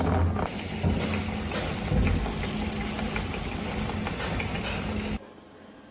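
Rice and water boiling hard in a covered pot: a steady bubbling with a few short knocks. It cuts off suddenly about five seconds in, leaving a quiet room.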